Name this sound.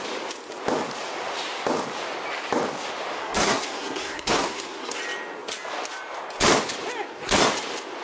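shotgun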